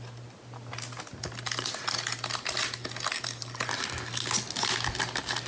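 Foil wrapper of a Panini basketball trading-card pack crinkling and crackling as it is handled and torn open, starting about half a second in.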